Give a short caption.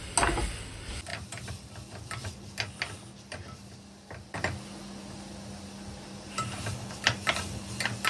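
Spatula stirring and scraping field beans and tomato slices in a hot pressure cooker pot, with scattered scrapes against the metal over a low sizzle of frying.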